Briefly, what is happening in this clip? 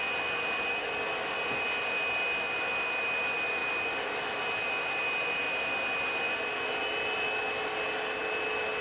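Fuji Semi-PRO 2 HVLP spray system's two-stage turbine running steadily, a whine with a rush of air.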